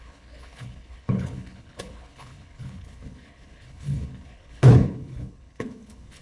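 Kitchen knife and gray mullet knocking on a cutting board while the fish are cleaned: about five dull knocks, the loudest a little past halfway, with smaller clicks near the end.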